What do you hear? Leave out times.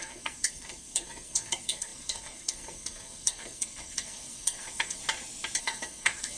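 Svea No. 14 kerosene pressure stove being pumped up to full flame.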